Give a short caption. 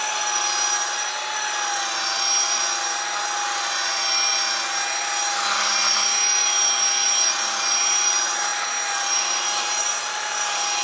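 Electric sander running steadily on a black walnut mantel slab: a steady motor whine over the hiss of the pad on the wood, its pitch dipping slightly a couple of times.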